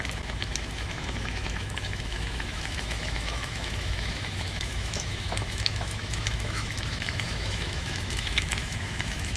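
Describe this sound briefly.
Food frying in a miniature pan: a steady sizzle with scattered crackles and pops throughout.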